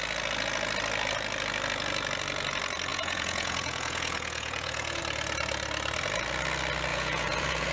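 Antique farm tractor's engine running steadily under load as it drags a weight-transfer sled, with its note changing about six seconds in.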